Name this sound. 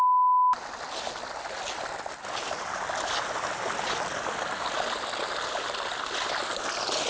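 running water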